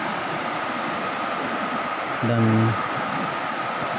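A river in flood: fast, muddy floodwater rushing steadily, still rising.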